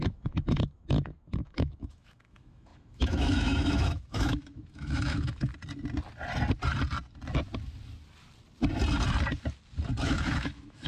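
Shovel scooping up edging debris: a run of short knocks and taps, then four long scrapes of about a second each as the blade is pushed along.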